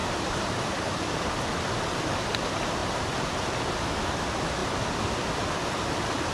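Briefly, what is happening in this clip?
A mountain river rushing steadily.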